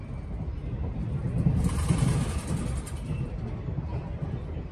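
Cabin noise of a moving Tze-Chiang express train: a steady low rumble from the running gear on the track. A louder rushing hiss swells in about two seconds in and lasts about a second.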